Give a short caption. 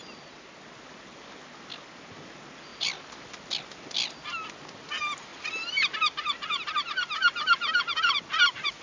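Caspian terns calling: a few sharp clicks.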